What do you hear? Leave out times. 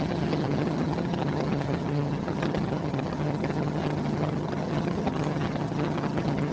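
Motorboat engine running steadily under load while towing a water skier.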